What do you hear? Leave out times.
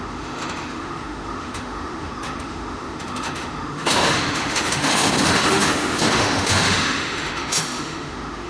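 Hydraulic crimped wire mesh weaving machine running: a steady hum broken by irregular loud clanks and stretches of clatter as the steel wires are worked into mesh.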